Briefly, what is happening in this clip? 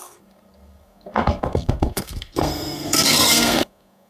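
Close-up kitchen prep sounds: many short knocks, clinks and scrapes with silent gaps between them.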